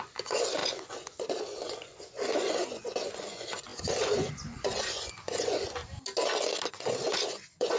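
A steel spoon stirring and scraping milky vermicelli kheer in a metal pot, in repeated strokes about two a second, with a sharp clink of spoon on pot about five and a half seconds in.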